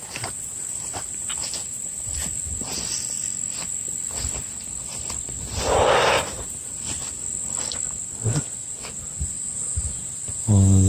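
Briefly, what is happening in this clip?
A steady, high-pitched insect chorus buzzing on one pitch, with light rustling and scattered clicks of footsteps through tall grass.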